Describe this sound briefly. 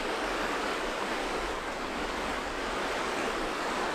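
Fast-flowing river water rushing over rocks in shallow rapids.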